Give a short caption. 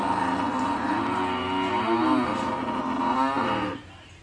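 Cattle mooing.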